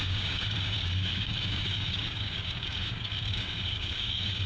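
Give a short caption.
Royal Enfield Himalayan's single-cylinder engine running as the motorcycle rides.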